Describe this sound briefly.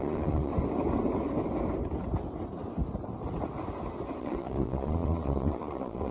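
Wind rumbling on the microphone of a camera moving fast down a ski slope, mixed with the hiss and scrape of edges carving over packed snow. A steady low rumble with no distinct separate sounds.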